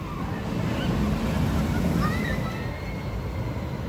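Wind rushing over the microphone with a low rumble, as on a moving Tennessee Tornado steel roller coaster train, swelling about a second in, with a few faint high voices over it.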